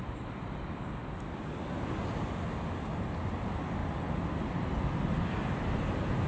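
Rumble of a locomotive-hauled double-deck passenger train approaching in the distance, growing steadily louder from about two seconds in, over a steady background of traffic noise.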